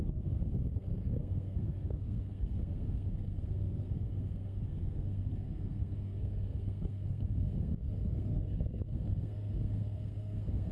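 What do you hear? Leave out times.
A vehicle driving, heard from a camera mounted on its rear bike rack: a loud, steady low rumble of road, wind and running gear, with a constant low hum underneath.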